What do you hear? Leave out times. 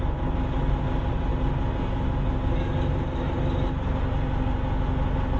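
A 1989 Gillig Phantom transit bus's Detroit Diesel Series 50 diesel engine under way.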